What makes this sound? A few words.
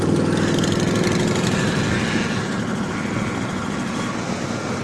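motorcycle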